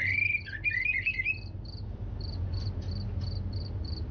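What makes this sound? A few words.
thrush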